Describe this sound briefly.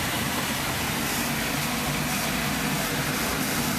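Oil burner firing in a cast-iron oil-fired boiler: a steady rumble of the burner fan and flame.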